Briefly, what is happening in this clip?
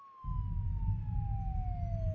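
Police siren wailing.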